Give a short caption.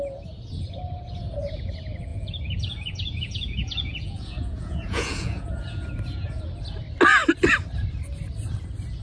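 Many small birds chirping and calling over a low steady rumble.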